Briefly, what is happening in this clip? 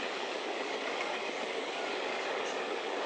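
A 16-car JR Freight container train hauled by an EF210 electric locomotive passing at speed: a steady loud rumble and clatter of wheels on rail with scattered clicks.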